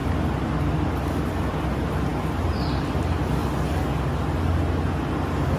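A steady low hum, as from a running machine, with a faint hiss over it.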